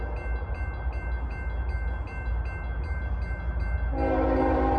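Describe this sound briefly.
Freight locomotive horn blowing for a grade crossing.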